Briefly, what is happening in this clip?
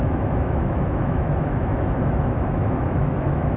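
Steady cabin noise of a Boeing 737 MAX 9 in flight, a deep even rush of airflow and engine drone heard from inside the cabin.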